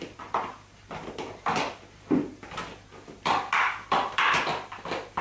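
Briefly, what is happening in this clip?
Dog chewing a clear plastic bottle: irregular crackling and crunching of the plastic in bursts, with a couple of short pauses.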